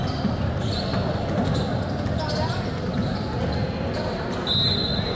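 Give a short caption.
Basketballs dribbled and bouncing on a hardwood gym floor during play, with voices calling out and a few short high squeaks, all echoing in a large hall.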